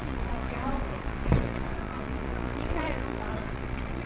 walking in the street, The crowd, Discharge, Traffic Noise, Binaural recordings, Sony PCM D50 + Soundman OKM II
Zhongshan District, Taipei City, Taiwan